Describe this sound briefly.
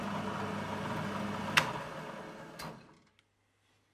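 Drill press motor switched on and running steadily, with the twist bit cutting into a steel pipe clamped in the vise.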